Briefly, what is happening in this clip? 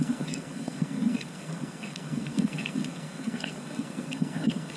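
Underwater sound picked up by a camera in its waterproof housing.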